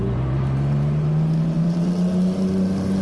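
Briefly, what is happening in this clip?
Motorcycle engine accelerating away.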